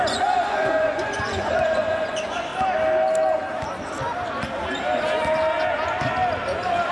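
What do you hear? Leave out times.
Basketball game sound: the ball bouncing on the hardwood court while sneakers squeak in many short chirps, over the murmur of voices in the gym.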